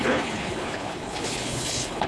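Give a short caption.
A butcher's cleaver chopping goat meat and bone on a wooden block.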